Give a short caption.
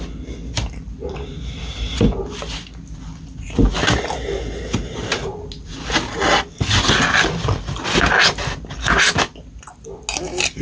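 Close-up wet chewing and biting of apple pie with cream, in irregular bursts, with a few sharp clicks of the metal spoon scattered through.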